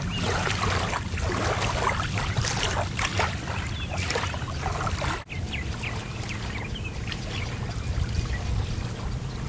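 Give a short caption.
Steady rushing outdoor noise of wind and water at the shore, with a few louder swells.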